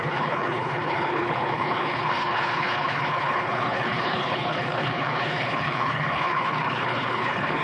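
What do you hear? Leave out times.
Four EMD six-axle diesel locomotives working hard in notch 8 (full throttle), climbing a 3.5% grade under a heavy train. Their engines make a steady, loud drone with a constant high whine over it.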